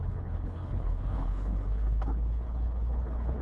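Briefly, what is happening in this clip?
Steady, loud low rumble of engine and road noise heard from inside a moving car in town traffic.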